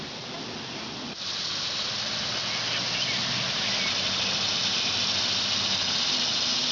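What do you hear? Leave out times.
Cicadas buzzing.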